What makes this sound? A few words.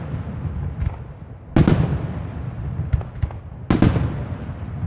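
fireworks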